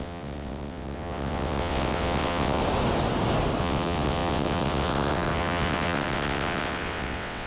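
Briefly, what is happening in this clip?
Ocean surf breaking on a sandy beach, the noise swelling and easing in three long surges.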